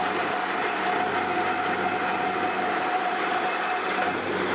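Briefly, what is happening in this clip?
Truck-mounted borewell drilling rig running while drilling, a steady loud mechanical clatter and rumble over a low hum.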